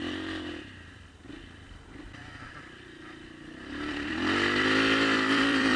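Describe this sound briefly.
Enduro dirt bike's engine, heard from the rider's own bike: a few short throttle blips.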